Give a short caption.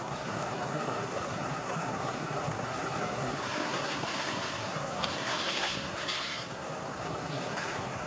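Liebherr 904 wheeled material handler's diesel engine and hydraulics running steadily as its orange-peel grapple works scrap metal, with the scrap clanking and rattling several times.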